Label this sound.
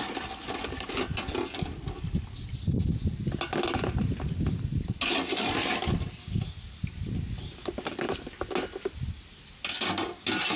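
water pouring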